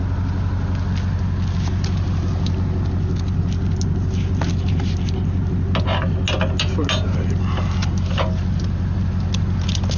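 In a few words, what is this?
trailer strap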